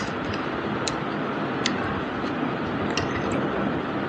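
A metal spoon clinking and scraping against a ceramic plate while scooping fried rice, a handful of sharp, separate clicks over a steady background hiss.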